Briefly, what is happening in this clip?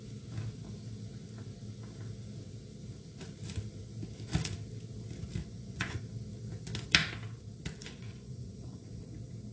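Kitchen knife chopping walnuts on a wooden cutting board.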